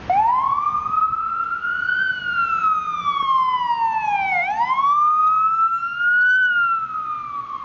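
Urgences-santé ambulance siren, switched on suddenly about half a second in and wailing in slow rising and falling sweeps, two full cycles, loud as the ambulance passes close by.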